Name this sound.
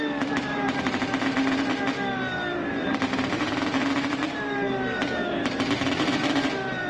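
race car engine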